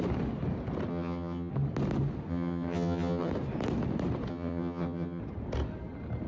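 Aerial fireworks display: a rapid, irregular run of sharp bangs and cracks from shells bursting overhead, over a continuous low rumble.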